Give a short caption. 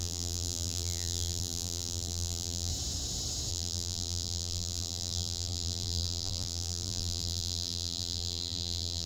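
Summer evening chorus of insects, a steady high-pitched buzz that holds throughout, over a low steady rumble.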